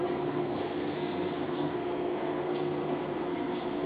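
Steady low hiss with a faint, even hum: the room tone and noise floor of the recording.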